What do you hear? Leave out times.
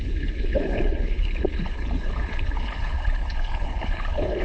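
Underwater ambience.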